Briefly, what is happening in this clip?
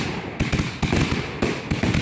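Rack of consumer aerial firework shells firing in a rapid string of sharp bangs as the shells launch and burst overhead, with dense crackling between the bangs.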